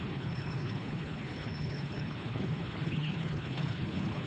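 Motor scooters and motorcycles riding slowly through floodwater: a steady mix of small engines running and water washing around the wheels.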